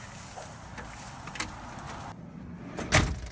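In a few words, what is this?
van door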